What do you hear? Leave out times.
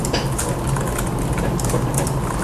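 Typing on a computer keyboard: irregular runs of key clicks, with a steady low hum underneath.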